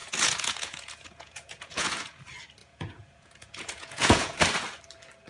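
Plastic zipper-seal bag crinkling as it is handled, in several short rustling bursts, the loudest about four seconds in.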